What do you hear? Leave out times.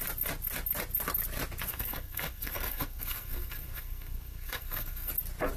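A deck of tarot cards shuffled by hand.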